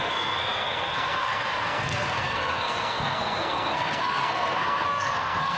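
Echoing gymnasium ambience during an indoor volleyball rally: steady crowd and bench chatter, with a few sharp ball hits.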